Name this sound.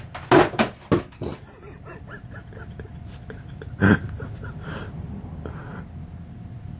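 cat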